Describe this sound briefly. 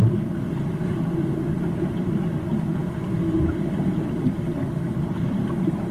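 Muffled underwater sound of a swimming pool: a steady low rumble of water churned by swimmers' strokes and kicks, with a few dull thuds.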